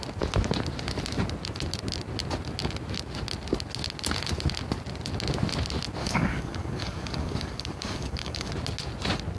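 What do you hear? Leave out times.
Small fire of dry twigs and tinder crackling and popping as it catches and builds.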